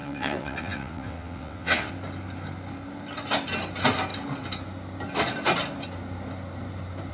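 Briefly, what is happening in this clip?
Komatsu hydraulic excavator's diesel engine running steadily.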